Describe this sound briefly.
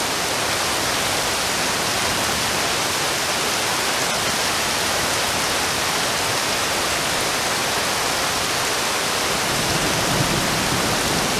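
Heavy rain falling on a river's surface, a steady dense hiss.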